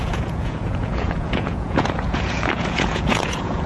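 Wind rumbling on the camera microphone by a lake shore, with a few short crunches of steps or movement on the stones around the middle and near the end.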